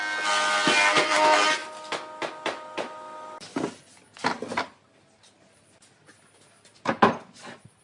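Thickness planer cutting a board with a steady whine for about two seconds, then running on quieter once the board has passed through and dying away around three seconds in. After that come several wooden knocks as the board is handled, the loudest near the end.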